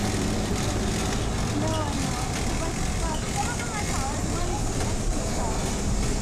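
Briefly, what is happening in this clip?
A vehicle engine running steadily at low speed.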